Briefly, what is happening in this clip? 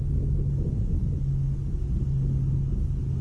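A steady low motor drone, wavering slightly in pitch, over a constant low rumble.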